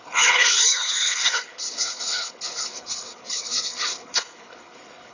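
Infant crying: one long wail falling in pitch, then a string of short, broken sobbing cries that stop about a second and a half before the end. Fussy crying for attention, which the mother calls 'dengo' (wanting to be pampered), not crying from pain.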